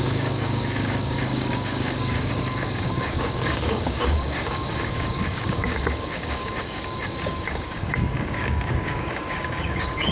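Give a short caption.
Steady high-pitched insect chorus buzzing from the roadside woods.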